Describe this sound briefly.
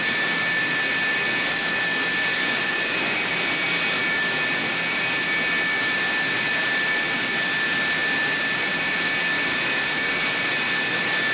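F-104 Starfighter's J79 turbojet running steadily, a loud rushing noise with a high, unchanging whine, echoing inside the hardened aircraft shelter.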